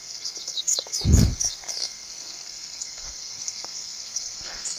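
Small birds chirping with many quick, falling notes over a steady high drone of insects. A brief low rumble comes a little over a second in.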